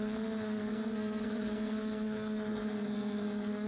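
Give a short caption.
Quadcopter's electric motors and propellers whining steadily as picked up by its onboard camera.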